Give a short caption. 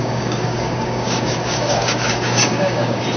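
Kitchen knife slicing raw sea bream fillet into sashimi on a plastic cutting board: repeated short cuts and light taps of the blade on the board.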